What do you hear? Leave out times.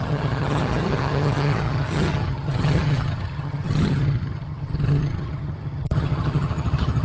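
Yamaha Scorpio Z motorcycle's single-cylinder four-stroke engine revving up and down as the bike is ridden, rising and falling in pitch several times.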